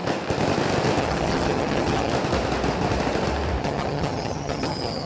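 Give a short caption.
A fireworks display going off: a rapid, irregular string of sharp bangs and pops.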